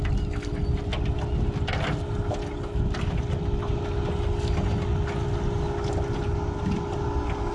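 Wind buffeting the microphone, with splashing and dripping as a cast net with fish in it is hauled up out of the water over the side of a jon boat. A steady low hum runs underneath, and a few short knocks come through.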